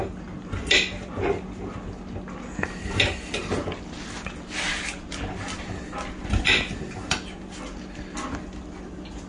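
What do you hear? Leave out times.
Kitchen clatter: scattered short, sharp clicks and knocks, about a dozen irregularly spaced, over a faint steady hum.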